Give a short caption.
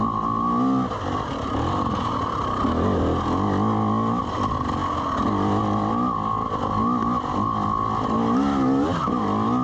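Dirt bike engine running while riding a trail, its revs rising and falling with the throttle.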